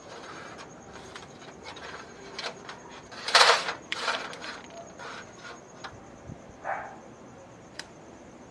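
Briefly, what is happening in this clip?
Rustling and clicking of wiring being handled and routed.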